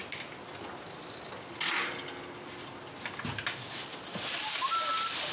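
A gummed paper tape dispenser being worked: a sharp clack about two seconds in, then a hissing rasp near the end as the water-activated paper tape feeds out over the wetting brush.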